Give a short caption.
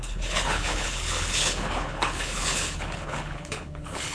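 A trowel scraping and spreading cement mortar on a concrete floor bed, with irregular scrapes and light clinks of the tool.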